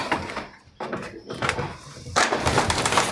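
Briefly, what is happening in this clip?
Wooden ceiling hatch being pushed and worked open by hand: repeated knocks, thunks and scraping of loose boards in a cramped room.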